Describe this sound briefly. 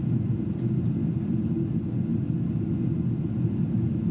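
Steady low rumble of a Boeing 777-200 airliner in flight, heard from inside the passenger cabin: engine and airflow noise, even and unchanging throughout.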